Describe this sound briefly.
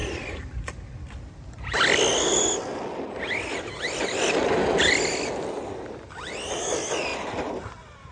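Redcat Kaiju RC monster truck's brushless motor whining as it is revved up and down again and again, in short rising-and-falling bursts, with rumbling tyre and chassis noise as it drifts over wet ground.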